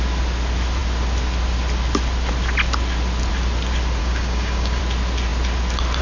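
A handful of sparse, faint clicks from working at a computer, the sharpest about one and a half seconds in and a quick pair near the end. Under them runs a steady low electrical hum.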